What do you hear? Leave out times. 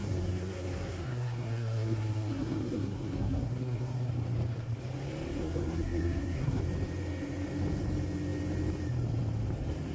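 ATV engine running under way, its pitch rising and falling several times as the throttle changes, over steady noise from the tyres on a gravel trail.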